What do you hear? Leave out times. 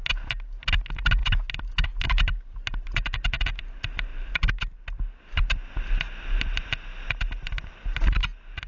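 Downhill mountain bike descending a rocky dirt trail: the tyres crunch over stones and the bike rattles, with frequent sharp knocks from impacts over a steady low rumble.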